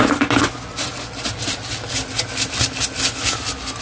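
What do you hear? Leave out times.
Seasoning shaken from a shaker over pasta in a skillet.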